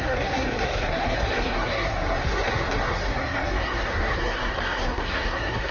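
Peppercorn A2 three-cylinder steam locomotive 'Blue Peter' working a passenger train, heard as a steady, even rumble with no distinct beat.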